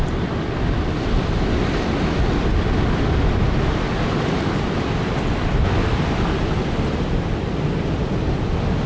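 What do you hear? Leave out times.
Ocean surf washing over black volcanic rocks, swelling and easing now and then, with wind buffeting the microphone in a steady low rumble.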